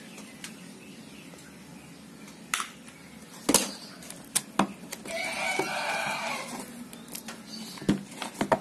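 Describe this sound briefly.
Clicks, knocks and rattles of tools on the plastic housing of an electric hand blower as it is taken apart to remove its burnt stator.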